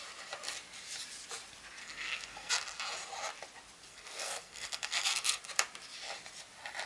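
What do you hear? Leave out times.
Paper and sticker sheets being handled: irregular rustling, rubbing and short scrapes as planner stickers are peeled and pressed onto the page, with a few sharp clicks.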